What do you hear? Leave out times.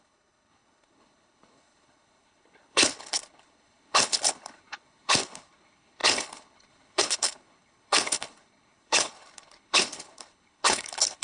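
Ares Amoeba airsoft electric gun, fitted with a 3D-printed air nozzle, firing BBs into a chronograph.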